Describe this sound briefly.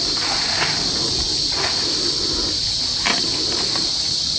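Steady high-pitched drone of insects in the bush.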